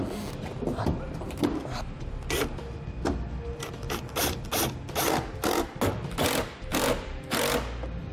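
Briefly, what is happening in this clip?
Plastic bumper fascia and its fasteners being refitted: scattered sharp clicks and knocks as the panel and clips are pressed home.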